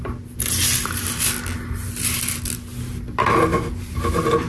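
Small plastic LEGO round tiles being slid and shuffled on a tabletop, with light clicking. About three and a half seconds in there is a sharper plastic knock as the LEGO baseplate section is set down.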